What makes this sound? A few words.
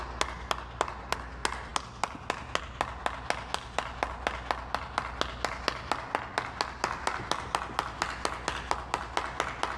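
hand clapping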